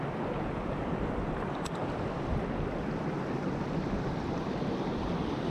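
Steady rush of river water pouring over and through a small weir of rocks and piled brush. One light click sounds about one and a half seconds in.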